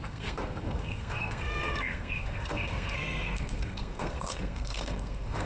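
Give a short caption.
Eating sounds at a meal: chewing and light clicks of spoons and fingers on plates.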